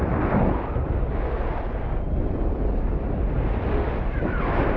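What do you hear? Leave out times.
Loud wind buffeting a high-altitude balloon payload's microphone as the payload falls under its parachute after the balloon has burst.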